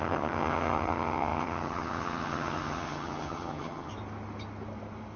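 Road traffic passing: car tyre and engine noise that slowly fades away.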